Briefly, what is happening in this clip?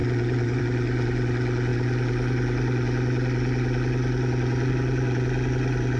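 Pagani Huayra BC's twin-turbo V12 idling right after a cold start, holding a raised, steady fast idle.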